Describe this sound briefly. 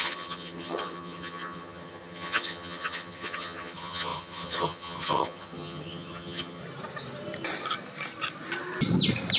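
Stone roller on a flat stone grinding slab (shil-nora) crushing and grinding ginger and garlic into a paste.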